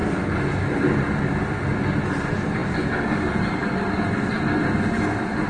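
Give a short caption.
Underwater recording of ship traffic noise, the kind whales hear constantly, played over loudspeakers in a room: a steady low rumble with a faint steady hum.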